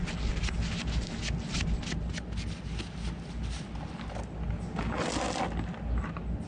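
Crinkling and rustling of disposable plastic gloves and a paper towel wiping old grease off a propeller's splined hub, in small faint crackles, with one louder scuffing rustle about four and a half seconds in.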